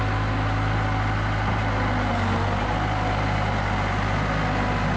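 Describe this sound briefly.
Bobcat skid-steer loader's diesel engine running steadily, its pitch shifting slightly a few times as the machine works.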